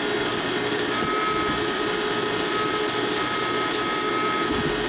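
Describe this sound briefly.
Shop vac running steadily: a constant whine over a rushing hiss.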